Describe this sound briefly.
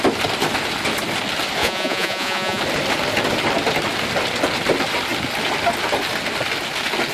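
Heavy rain and hail: a steady downpour with many sharp, irregular clicks and knocks of hailstones striking hard surfaces.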